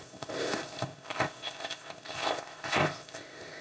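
Rustling and crinkling of a cosmetic pouch and its plastic-wrapped contents and card being handled as the bag is opened, with a single sharp click about three seconds in.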